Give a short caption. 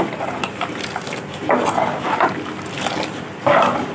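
Metal ladle stirring coconut milk sauce in an aluminium pot, knocking and scraping against the pot's sides several times.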